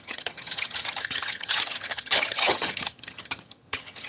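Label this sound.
foil wrapper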